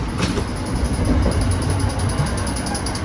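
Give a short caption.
Running rumble of an Amfleet I coach on the move.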